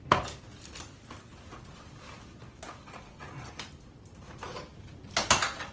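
Cement render being chipped and scraped off a stone wall with a hand tool. Irregular sharp knocks and scrapes, with a louder cluster of them near the end.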